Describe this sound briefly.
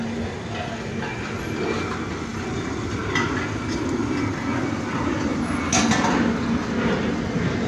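Road traffic on a busy city street.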